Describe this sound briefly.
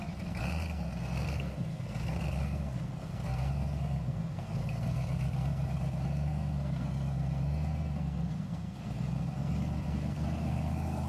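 Built 350 cubic-inch V8 of a rock-crawling truggie running at crawling speed, its note rising and falling as it is revved to climb over boulders.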